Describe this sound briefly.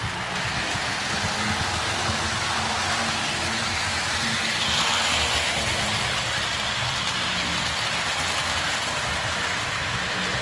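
Lionel Santa Fe 2333 F3 model train locomotive running around its track loop, a steady noise from its electric motor and wheels on the rails.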